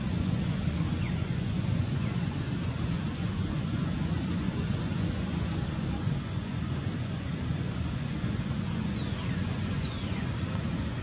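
Steady outdoor background rumble and hiss. Two faint high whistles slide downward near the end.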